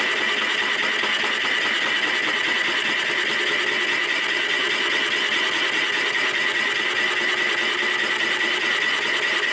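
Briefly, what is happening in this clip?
Milling machine spindle running with a boring head cutting the bore of a cast-iron bearing block, a steady machining sound.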